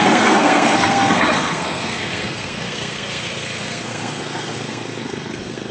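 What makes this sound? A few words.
level-crossing siren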